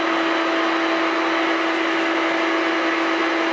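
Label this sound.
bean cooler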